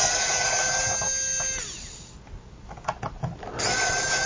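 Electric precision screwdriver whirring as it backs a small screw out of a camera body: a high, dentist-drill-like whine that winds down about two seconds in. A few small clicks follow, then the motor runs again from about four seconds.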